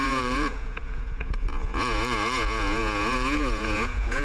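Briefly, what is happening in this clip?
1998 Honda CR500's 500cc two-stroke single-cylinder engine revving hard and dropping off again and again as the bike is ridden round a motocross track, with a steady low rumble of wind on the helmet camera. It is running a richer test jetting (185 main jet, needle clip one from the bottom), which the rider found less clean than his later setting.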